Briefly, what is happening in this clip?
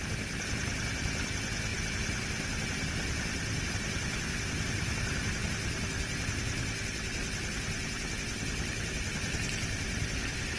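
Helicopter in flight, heard from the open cabin doorway: the rotor and engine run steadily and loudly, with a steady high whine over the noise.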